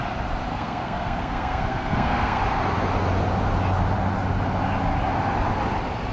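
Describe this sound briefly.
Road traffic at a street intersection: cars and pickup trucks driving past one after another, each a swelling and fading rush of tyre and engine noise.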